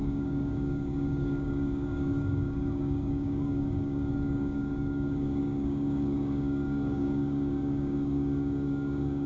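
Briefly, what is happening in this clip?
Boeing 757-300 turbofan engines heard from inside the cabin during the climb after takeoff: a loud, steady drone with several hums and a higher whine.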